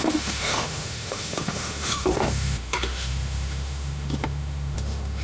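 Metal spatula scraping and clinking against a metal karai as fried potato wedges are lifted out, over the sizzle of hot frying oil. The scraping strokes stop about two and a half seconds in, and the sizzle then goes quieter with a couple of light clicks.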